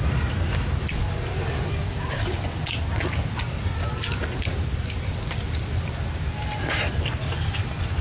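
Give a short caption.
Steady high-pitched insect chorus of the forest, with small clicks and ticks of eating and handling food.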